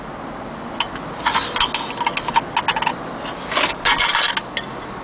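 Brass objects clinking and knocking together as they are handled: a scatter of short sharp clicks, with a denser clatter about three and a half seconds in.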